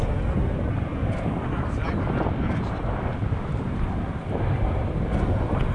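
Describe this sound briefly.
Wind buffeting the microphone on a boat over choppy open water: a loud, steady, rough rumble that does not swell or fade.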